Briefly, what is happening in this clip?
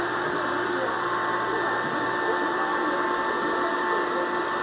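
Robot vacuum cleaner running: a steady motor whir with a constant high whine.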